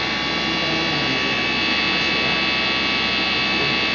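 Steady electrical machine hum, with many fixed high tones over an even noise.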